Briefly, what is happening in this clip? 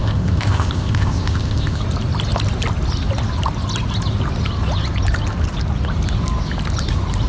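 Water splashing and slapping as a dense crowd of fish thrash at the surface to feed, with many small irregular splashes and pops, over a steady low rumble.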